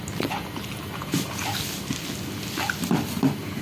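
A few short, sharp smacks and clicks of eating with the fingers: mouth and wet-hand sounds over soaked rice. The loudest comes about three seconds in, with a second just after.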